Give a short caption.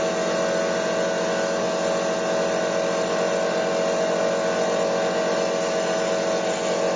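Air compressor, of the 50-litre kind, running steadily without a break.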